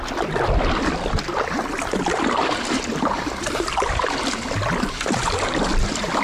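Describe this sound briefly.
Sea kayak being paddled at a steady pace: paddle blades dipping and splashing in irregular strokes, over water rushing along the hull.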